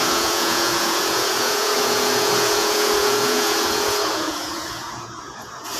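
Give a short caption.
Pressure washer running with a steady motor hum and the hiss of its water spray.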